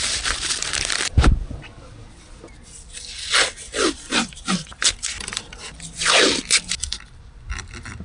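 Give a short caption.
Plastic parts bags crinkling.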